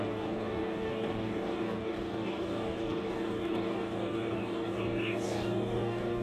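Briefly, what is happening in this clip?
Goggomobil's small air-cooled two-stroke twin engine running steadily while the car drives along.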